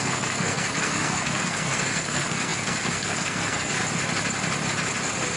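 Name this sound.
apron making machine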